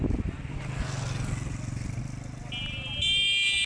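A motor vehicle engine running steadily. Near the end a vehicle horn sounds loudly for under a second.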